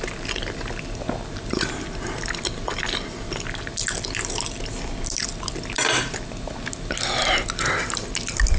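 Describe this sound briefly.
Close-miked chewing of soft cathedral window gelatin cubes.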